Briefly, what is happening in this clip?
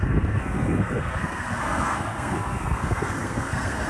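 Semi truck and its long low trailer rolling past: tyre and diesel engine noise, with wind rumbling on the microphone.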